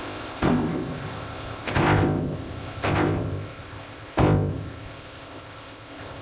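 Four heavy knocks at uneven intervals, each dying away briefly, over a steady background hum.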